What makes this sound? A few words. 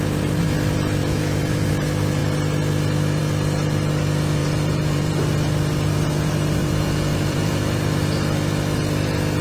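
mechanical hum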